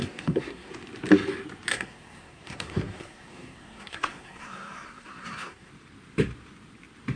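A honeybee buzzing briefly about halfway through, a short wavering drone. Around it come scattered clicks and knocks of handling as a marker pen is capped and put away.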